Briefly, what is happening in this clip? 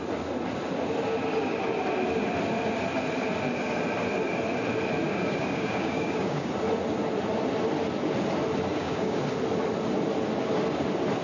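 Keikyu red electric train crossing a steel truss railway bridge.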